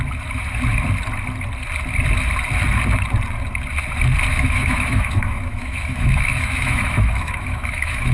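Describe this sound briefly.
Water rushing along the hull of a racing single scull, with wind rumbling on the microphone.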